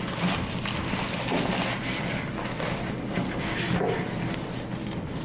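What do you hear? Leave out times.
Cloth filter rustling as it is bent and pressed by hand into the grooves of a central vacuum canister, with a couple of light knocks against the plastic, over a steady low hum.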